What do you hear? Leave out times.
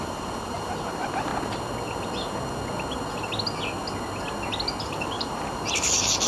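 Small songbirds chirping: short high calls scattered throughout.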